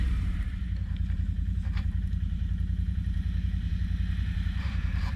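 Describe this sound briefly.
Can-Am Outlander 650 ATV's V-twin engine running on Apache 360 tracks in snow.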